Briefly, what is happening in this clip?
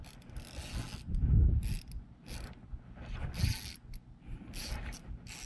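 OXGN Musky fishing reel clicking and ratcheting in short, irregular spurts as line is worked against a hooked fish, a golden trevally, during the fight.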